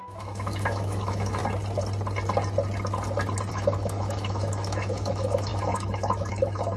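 Water from a faucet running in a thin stream into a sink, trickling and splashing steadily, with a steady low hum underneath.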